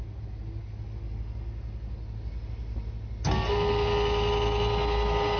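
A 14-inch electric linear actuator starts suddenly about three seconds in and runs with a steady motor hum and whine, extending to raise a sliding chicken-coop door on a voice command. Before it starts there is only faint low background hum.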